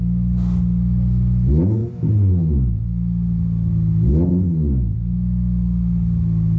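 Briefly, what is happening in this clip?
Toyota Celica GT-S's 2ZZ-GE four-cylinder engine running with its cat-back exhaust removed. It idles steadily.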